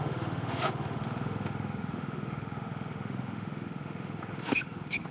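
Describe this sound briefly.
A small engine running steadily in the background, a low even drone.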